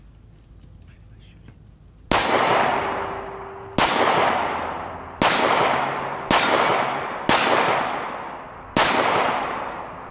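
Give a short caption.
Sphinx SDP Standard 9mm pistol fired one-handed at a steady slow-fire pace.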